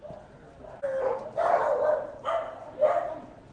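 Dog barking repeatedly, a string of about five loud barks starting about a second in.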